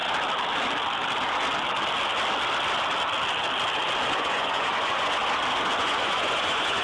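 Engines of demolition derby pickup trucks running as they push against each other, heard as a loud, steady din without any clear single note.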